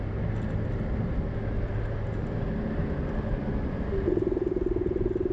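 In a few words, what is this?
electric scooter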